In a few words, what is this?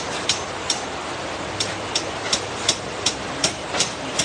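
hammer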